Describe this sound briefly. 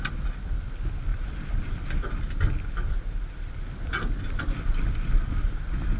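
Low steady rumble of wind and choppy sea around a fishing kayak.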